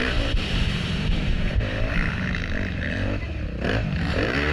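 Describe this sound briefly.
Motocross bike engine revving up and down again and again as the rider opens and shuts the throttle around the track, heard from the rider's helmet. Frequent sharp knocks run through it.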